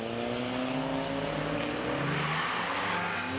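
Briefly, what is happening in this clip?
Several modified cars pulling away one after another, their engines revving up through the gears in repeated rising sweeps over tyre and road noise.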